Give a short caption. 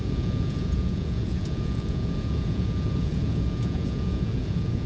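Cabin noise of an Embraer 190 in flight, heard from a seat by the wing: a loud, steady, deep rumble of its turbofan engines and rushing air, with a faint thin steady whine above it.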